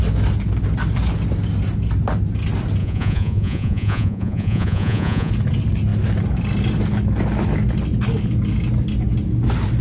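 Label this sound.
store ambience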